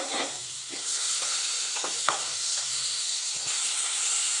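Raw chicken pieces frying in sizzling butter in a nonstick pan and stirred with a spatula. The sizzle gets louder about a second in, and the spatula knocks sharply against the pan once a little after two seconds.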